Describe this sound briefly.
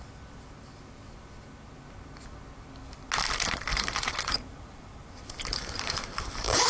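Short, scattered bursts of rustling and scraping from pens and art supplies being handled.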